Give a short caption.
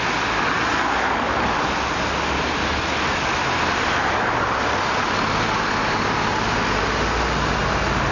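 Diesel double-decker buses running in city street traffic.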